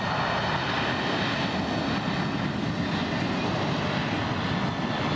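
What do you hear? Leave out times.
Twin jet engines of a Boeing 737 at takeoff power during its takeoff roll, a steady, even rush of engine noise.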